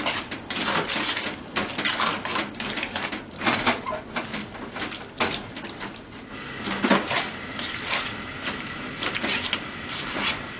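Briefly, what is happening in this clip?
Stir-fried potatoes, onion and pork sizzling in a frying pan while being turned with tongs, the tongs clicking and scraping against the pan.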